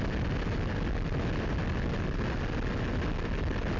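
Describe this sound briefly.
Motorcycle riding at speed.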